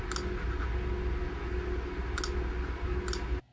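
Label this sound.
computer mouse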